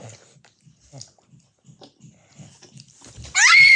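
A child's short, high-pitched squeal that climbs steeply in pitch near the end, after a few seconds of faint soft knocks and rustling.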